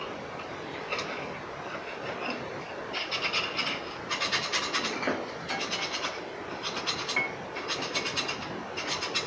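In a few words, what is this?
scraping tool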